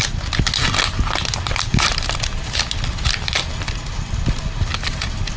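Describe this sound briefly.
A trading-card booster pack wrapper being torn open and crinkled by hand, in quick, irregular crackles.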